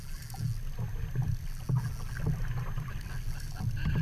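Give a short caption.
Wind buffeting the microphone as a steady low rumble, with waves slapping against a plastic kayak hull and a few short knocks.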